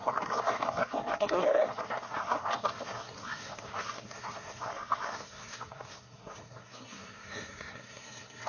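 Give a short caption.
A flock of native chickens clucking as they crowd and peck at feed, with many short ticks throughout.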